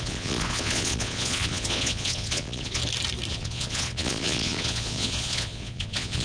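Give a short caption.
Fabric sail of an R/C flying wing rustling and crinkling as it is handled and its carbon spars are pulled free, with scattered small clicks and knocks.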